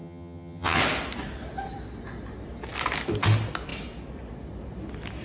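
Handling noises: a loud rustle of the foil blind-box wrapper about half a second in, then a few clicks and a dull thump as the plush figure is set down on the wooden table.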